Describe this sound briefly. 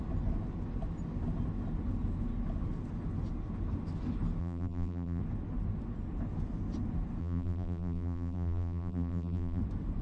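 Steady low rumble of a car driving along a rain-wet street, heard from inside the cabin.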